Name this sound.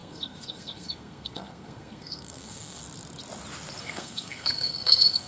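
birds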